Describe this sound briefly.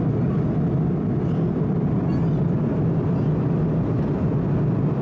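Airbus A330-200 cabin noise in cruise flight: a steady, low, even roar heard from inside the cabin.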